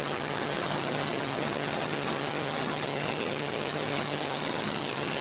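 Steady rushing noise of the indoor exhibit hall, even and unbroken.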